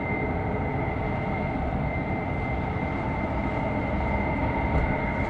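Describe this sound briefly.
Steady mechanical rumble with a constant high whine over it, unchanging throughout.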